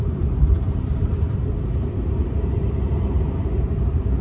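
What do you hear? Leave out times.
Steady low rumble of the Sunrise Seto sleeper train, a 285 series electric multiple unit, running along the line, heard from inside the carriage.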